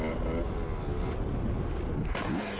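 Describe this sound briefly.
Husqvarna supermoto motorcycle engine revving hard, its pitch rising and falling over and over, with wind rumble on the helmet camera.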